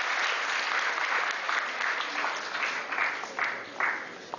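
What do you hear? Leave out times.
Audience applauding.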